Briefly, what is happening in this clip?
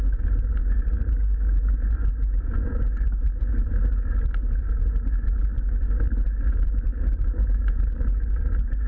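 Steady, loud low rumble of wind buffeting an action camera's microphone, mixed with a mountain bike's tyres rolling on a gravel road.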